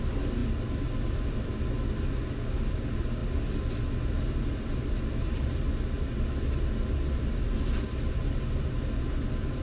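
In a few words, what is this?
train doors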